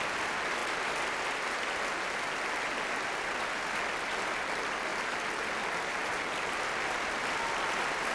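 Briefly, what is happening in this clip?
Large concert-hall audience applauding steadily.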